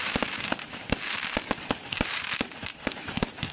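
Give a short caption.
Aerial fireworks display: a dense, continuous barrage of bursting shells and crackles.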